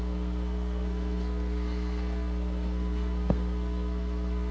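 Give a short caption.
Steady electrical mains hum in the microphone feed.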